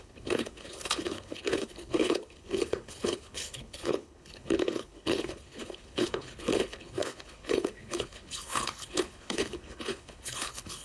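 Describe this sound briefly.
Hard clear ice being bitten and chewed.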